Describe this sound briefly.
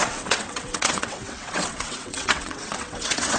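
Cardboard box and clear plastic packaging of a toy play set being handled and opened: dense, irregular crinkling and rustling of plastic and cardboard.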